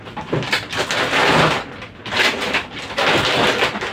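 Crinkling and rustling of anti-static plastic bags as motherboards are handled and set down on a counter, in several uneven bursts, the loudest about one and a half seconds in.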